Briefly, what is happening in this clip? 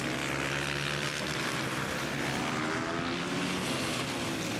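Supermotard motorcycles racing past through corners, several engines at once revving up and down as the riders change gear and pass by.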